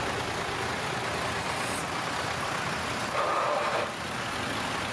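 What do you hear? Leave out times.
Vintage farm tractors' diesel engines running as they drive past in a line along a road.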